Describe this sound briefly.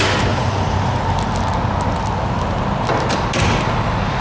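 A glass entrance door clacking sharply as it is pushed open.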